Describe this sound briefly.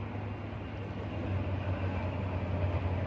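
A steady low engine hum, like a motor vehicle running nearby.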